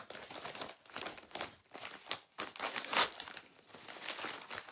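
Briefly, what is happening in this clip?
White plastic mailing bag being torn open by hand and crumpled.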